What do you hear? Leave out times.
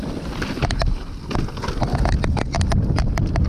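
Mountain bike riding down a rocky downhill trail: the tyres rumble over rock and the chain and frame rattle in rapid, irregular clicks, with wind buffeting the microphone.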